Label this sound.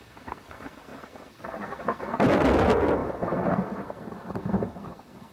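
thunderstorm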